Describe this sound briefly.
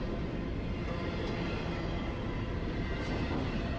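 Double-stack intermodal freight cars rolling past on steel wheels: a steady, loud rumble of wheels on rail.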